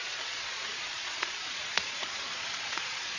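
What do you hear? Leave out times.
Small open wood fire crackling: irregular sharp pops.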